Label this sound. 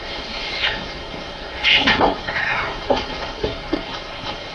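cat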